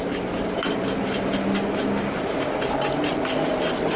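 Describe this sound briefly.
Metal hoe blade cut from an old frying pan chopping and scraping through dry garden soil and weed roots. Quick strokes come first.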